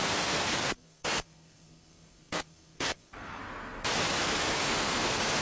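Loud static hiss of a noisy video tape playing, cutting in and out: a long burst, then three short bursts, then a long burst in the second half, with a low hum in the quieter gaps.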